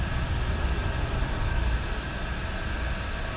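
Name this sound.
rumble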